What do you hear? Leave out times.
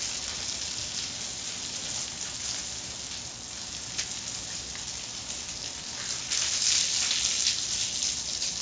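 Steak sizzling steadily on a flat steel teppanyaki griddle, a high frying hiss.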